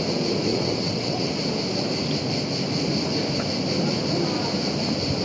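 A steady, unbroken high-pitched insect drone, like a chorus of cicadas, over a faint low outdoor rumble.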